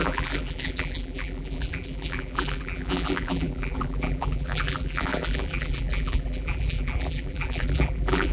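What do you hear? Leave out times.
Shiba Inu crunching dry kibble a piece at a time: faint, crisp crunches in quick clusters, over and over.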